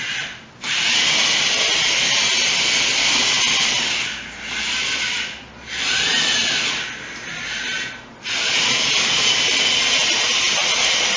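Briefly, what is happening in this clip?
The geared DC track motors of a DFRobot Devastator tracked robot chassis whine as it drives. The whine stops and starts repeatedly: four longer steady runs, separated by short stops and quieter spells, as the robot drives the four sides of a square and pivots at the corners.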